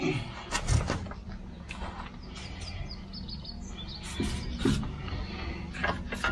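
Scattered sharp metal clinks and knocks of hand tools and parts against the flywheel and clutch assembly, over a steady low hum.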